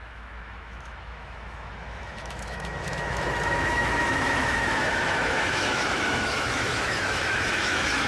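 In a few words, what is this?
train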